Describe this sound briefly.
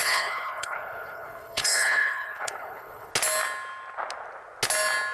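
Suppressed Taurus TX22 .22 LR pistol firing supersonic Winchester M22 rounds.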